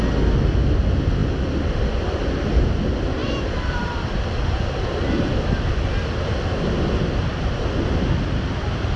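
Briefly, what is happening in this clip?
Wind blowing across the microphone, with a steady wash of waves in the ship canal.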